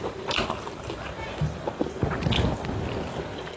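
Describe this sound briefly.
Two people eating rice and egg bhurji with their hands from steel plates: chewing, with small clicks and soft rubbing as the rice is mixed on the plates.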